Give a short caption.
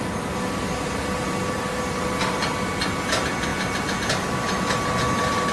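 Hydraulic horizontal baler running.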